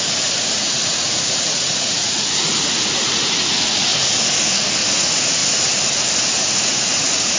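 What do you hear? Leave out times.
Waterfall: a steady rush of water pouring over rock.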